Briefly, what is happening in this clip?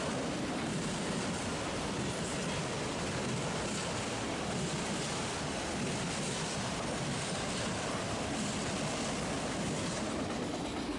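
Freight train of autorack cars rolling past: a steady rumble with the clicking of steel wheels on the rails.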